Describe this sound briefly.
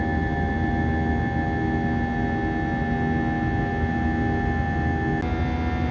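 Airliner cabin noise in flight.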